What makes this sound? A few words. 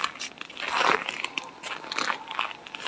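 footsteps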